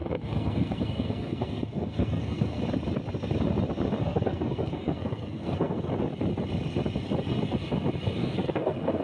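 Motorcycle riding along at road speed, its engine running steadily under loud wind noise on the microphone.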